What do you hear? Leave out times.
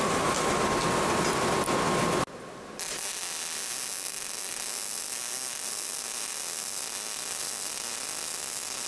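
MIG welding arc running steadily with an even crackle and hiss as a fill pass goes into a horizontal V-groove.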